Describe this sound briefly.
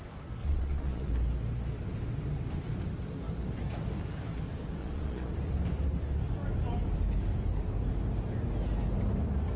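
A passenger ferry's engine running with a steady low hum as the boat comes into harbour.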